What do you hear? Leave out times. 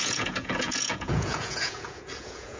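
Hand tools working the bolts of a seat swivel base: ratchet-like clicking and metal clicks and clanks.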